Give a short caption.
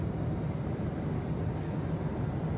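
Steady cabin noise of a Boeing 747-400 in cruise: engine and airflow drone, strongest in the low range.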